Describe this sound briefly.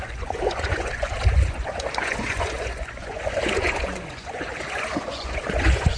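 Shallow lagoon water sloshing and swishing irregularly around a person wading through it, with a few low rumbles on the microphone.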